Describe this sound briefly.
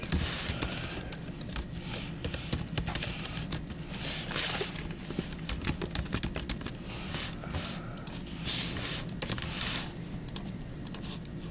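Computer keyboard typing, keystrokes coming in irregular clusters with short pauses, over a steady low hum.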